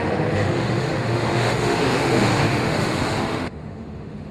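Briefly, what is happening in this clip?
Dirt late model race cars' V8 engines running hard as the pack laps the dirt oval, a loud steady drone whose pitch wavers as cars pass.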